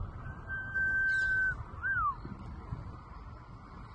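Low rumble dying away after a distant explosion, recorded outdoors on a phone. About half a second in, a steady high whistle sounds for about a second, followed by a short rising-then-falling whistle.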